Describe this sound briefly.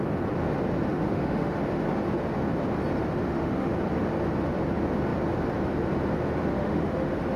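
Airliner cabin noise in flight: a steady, even rush of engine and airflow noise with a low hum, unchanging throughout.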